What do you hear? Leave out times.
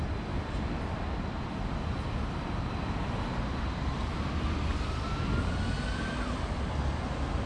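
Steady city traffic noise at a busy intersection: cars and taxis driving through, with a continuous low rumble.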